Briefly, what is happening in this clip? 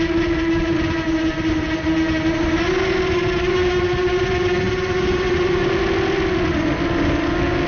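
Electric motors and propellers of a small radio-controlled aircraft, heard from its onboard camera.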